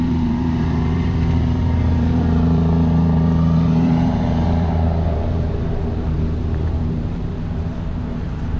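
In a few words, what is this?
engine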